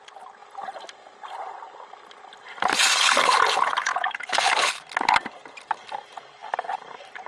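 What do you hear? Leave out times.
Underwater recording: irregular bursts of bubbling, gurgling water noise over a faint steady hum.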